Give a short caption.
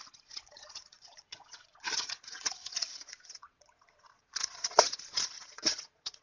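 Water splashing and pouring in several bursts as a plastic basin is scooped through a muddy, water-filled hole and lifted out dripping, with small fish in it.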